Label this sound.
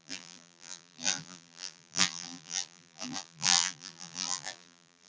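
plastic bag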